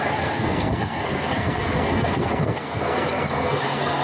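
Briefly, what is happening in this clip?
Crawler bulldozer working: its diesel engine runs steadily under load while its steel tracks clank.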